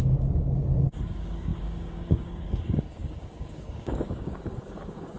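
Low road and engine rumble heard from inside a moving car, with a steady low hum for about the first second. It then drops suddenly to a quieter rumble broken by a few soft knocks.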